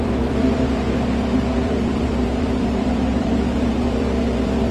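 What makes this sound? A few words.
room hum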